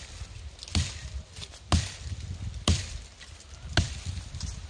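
Marbles hatchet chopping into a young poplar trunk: six sharp strikes, evenly paced about one a second.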